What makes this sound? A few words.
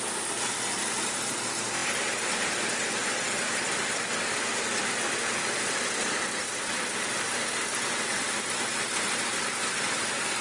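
thresher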